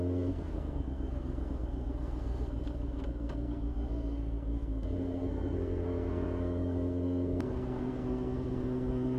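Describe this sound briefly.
Sport motorcycle engine running under way, heard from the bike itself. It holds a steady pitch for long stretches, and the pitch jumps abruptly up or down several times.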